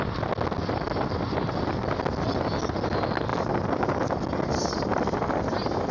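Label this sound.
car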